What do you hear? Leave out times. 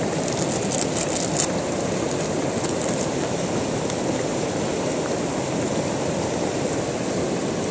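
Rushing mountain stream.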